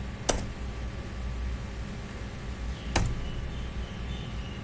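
Two single computer key presses, a sharp click each, about two and a half seconds apart, over a faint low hum.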